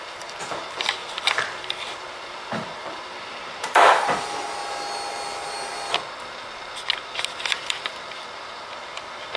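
A sharp click about four seconds in as the Harley-Davidson Softail Deuce's ignition switch on the tank console is turned, followed by an electric hum that lasts about two seconds and stops suddenly. Light handling clicks come before and after.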